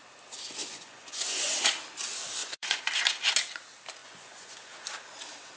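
Paper and card rustling and rubbing under a hand on a scrapbook page, in several short scraping bursts that are loudest over the first few seconds and then die down.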